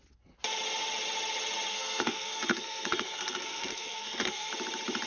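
A power tool's electric motor running steadily with a constant whine. It cuts in abruptly about half a second in, with irregular knocks and ticks from the tool working the material.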